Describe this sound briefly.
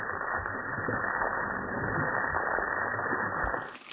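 A garden hose jet spraying and splashing as a dog catches the water in its mouth.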